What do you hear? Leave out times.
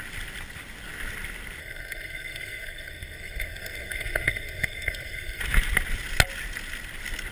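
Orbea Occam mountain bike ridden over a dirt singletrack: a steady rolling hiss with frequent rattles and sharp knocks as it hits bumps.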